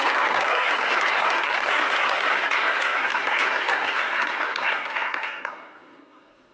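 Audience applauding, a dense clatter of many hands that dies away about five and a half seconds in.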